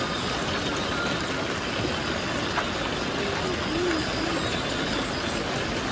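Steady rushing of running water, with a faint short wavering tone about three and a half seconds in.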